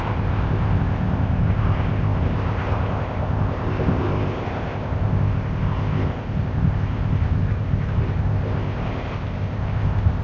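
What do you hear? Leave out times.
Wind buffeting the microphone over choppy sea, with the wash of waves.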